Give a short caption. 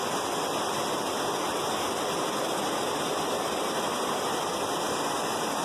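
Steady rushing water noise, even and unbroken, with no rise and fall of separate waves.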